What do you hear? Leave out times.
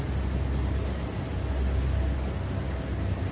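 Steady rushing drone of a cold-storage room's refrigeration air-cooler fans, with an uneven low rumble of moving air on the microphone.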